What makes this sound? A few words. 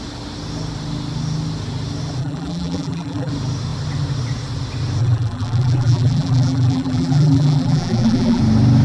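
engine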